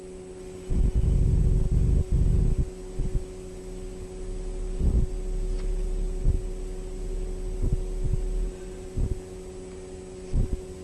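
Dull low thumps about every second or so, with two longer stretches of low rumble about one and five seconds in, over a steady hum.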